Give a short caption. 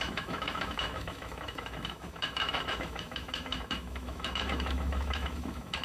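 Wooden spinning wheel running as merino wool is spun, its treadle, wheel and flyer giving a steady run of small clicks and knocks.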